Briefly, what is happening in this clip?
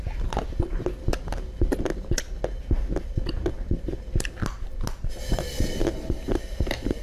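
Close-up eating sounds: crunchy bites and chewing of hard, bolt-shaped treats, a steady run of sharp crunches.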